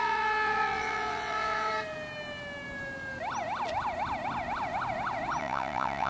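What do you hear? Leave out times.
Fire engine siren approaching: a fast yelp.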